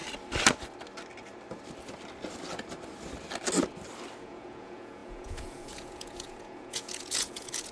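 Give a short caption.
A trading-card box and its foil card packs being opened by hand: irregular crinkling, tearing and crackling of the wrappers, with quieter spells in between.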